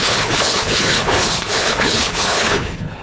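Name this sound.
sandpaper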